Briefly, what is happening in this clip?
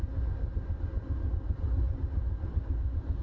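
Steady low rumble and hum of a standing Amtrak passenger train with its diesel locomotives idling.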